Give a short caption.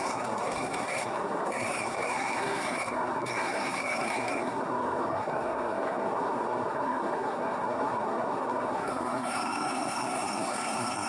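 Metal lathe running, with the cutting tool squealing against the spinning workpiece as it is fed in by hand.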